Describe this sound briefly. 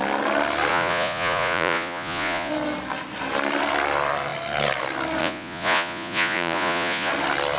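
Compass 7HV electric RC helicopter spooling up on the ground.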